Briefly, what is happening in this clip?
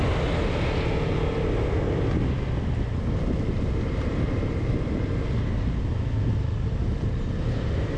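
Motorcycle engine running while riding, its pitch drifting gently up and down with the throttle, over a constant heavy low rumble.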